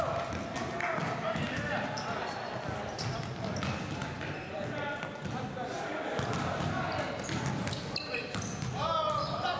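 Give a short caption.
Basketballs bouncing on a hardwood gym floor, mixed with players' voices and calls, all echoing in a large gymnasium.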